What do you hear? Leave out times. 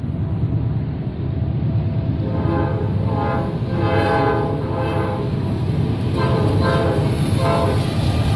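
Diesel freight locomotives approaching with a steady low engine rumble.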